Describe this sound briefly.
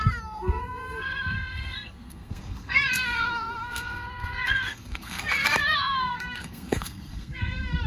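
A tabby cat meowing again and again.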